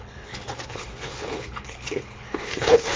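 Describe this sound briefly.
Paper wrapping and the plastic film over a rolled diamond painting canvas rustling and crinkling as the roll is unrolled by hand, with scattered light taps.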